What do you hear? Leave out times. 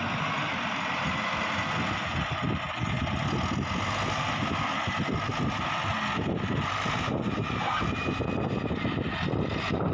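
Diesel engine of a Caterpillar wheel loader running as it pushes and scoops earth.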